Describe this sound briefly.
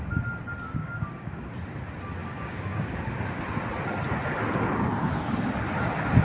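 A 71-608K tram running past on its rails, the rolling rumble swelling as it comes near.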